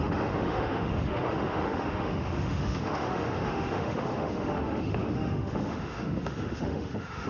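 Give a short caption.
Mountain bike riding along a leaf-covered dirt trail.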